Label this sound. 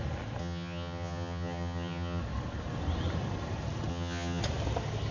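SUV engine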